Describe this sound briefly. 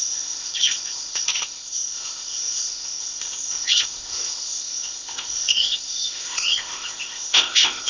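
Rainbow lorikeet giving short, sharp screeches, singly and in quick clusters, over a steady high buzz in the background.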